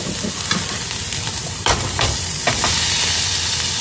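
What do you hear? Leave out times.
Diced onion and ginger sizzling in oil in a nonstick wok, a steady hiss, with a wooden spatula stirring and knocking against the pan now and then.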